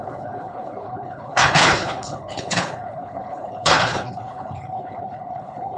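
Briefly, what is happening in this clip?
Range hood exhaust fan humming steadily.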